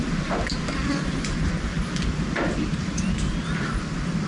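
Light rain, heard as a steady hiss with scattered drops ticking down one at a time, the loudest about a second and two and a half seconds in. A few faint rising chirps sound near the middle.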